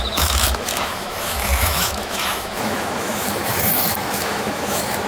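Knife blade shaving thin curls down a dry wooden stick to make a feather stick: a run of short scraping strokes, the strongest near the start.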